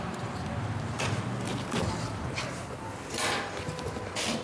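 Packing tape and plastic film being picked at and torn off a cardboard box, making a handful of short sharp crackles and rips spread over a few seconds, with the cardboard flaps being pulled open near the end.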